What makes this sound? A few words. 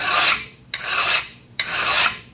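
file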